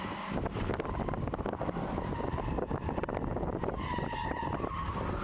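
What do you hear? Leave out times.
Turbocharged Mazda Miata drifting: its tyres squeal almost without a break while the engine revs rise and fall again and again.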